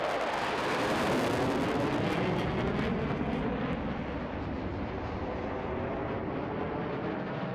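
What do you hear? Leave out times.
Jet noise from two F-15J fighters' twin turbofan engines in a low pass, one slow with gear down and one overtaking it at high speed. The sound builds gradually.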